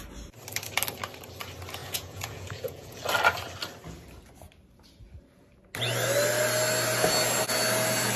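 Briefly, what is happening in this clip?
Scattered clicks and knocks.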